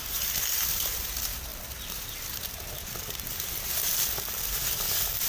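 Dry straw rustling as it is handled and pushed into a mud stove, then catching fire: a crackling, hissing straw fire that grows louder over the last few seconds.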